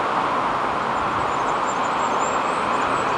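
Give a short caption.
Steady, even outdoor background noise.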